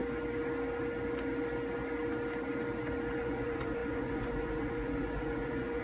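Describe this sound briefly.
A steady hum with one strong held tone, unchanging throughout, with a few faint ticks.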